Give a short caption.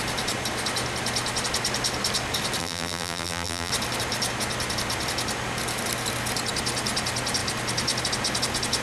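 Hobby servos of a small acrylic robot arm running as the arm moves a marker across paper.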